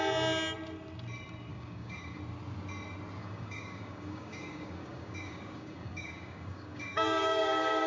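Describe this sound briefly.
A Nathan K5LA five-chime air horn on the approaching NJ Transit train sounds the grade-crossing signal: long, long, short, long. A crossing bell dings steadily throughout.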